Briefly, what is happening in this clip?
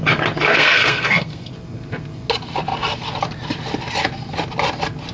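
Hands handling a small cardboard toy box and a plastic ruler.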